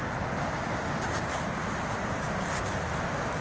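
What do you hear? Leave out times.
Steady, even rush of water from a waterfall pouring over rocks.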